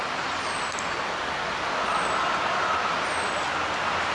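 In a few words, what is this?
road traffic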